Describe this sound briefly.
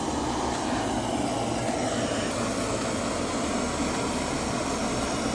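Handheld butane gas torch hissing steadily as its flame lights charcoal briquettes.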